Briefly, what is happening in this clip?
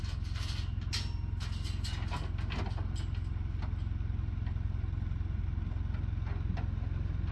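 A motor vehicle running with a steady low drone.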